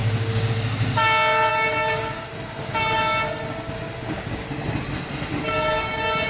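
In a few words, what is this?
train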